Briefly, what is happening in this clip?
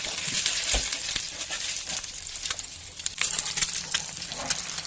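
Boiled eggs sizzling as they fry in hot oil in a pan, a steady hiss with scattered clicks of a utensil touching the pan.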